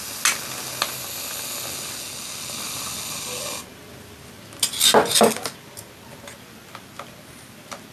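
Aerosol shaving cream hissing steadily out of a can into a small plastic cup for about four seconds, then two loud knocks close together about four and a half seconds in, followed by light clicks of a plastic spoon in the cup.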